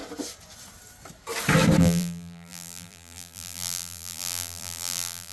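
A calf gives one short, low moo about one and a half seconds in. After it, a straw broom sweeps through hay on a barn floor in regular swishes, about three every two seconds.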